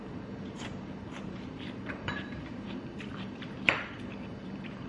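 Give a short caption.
Crunchy chewing of raw cucumber slices, with scattered clinks and knocks of ceramic bowls, plates and cutlery being moved on a dining table.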